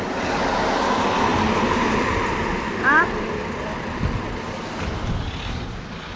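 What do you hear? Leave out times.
Wind buffeting the microphone of a bicycle-mounted camera as the bike rolls along a road, with car traffic passing.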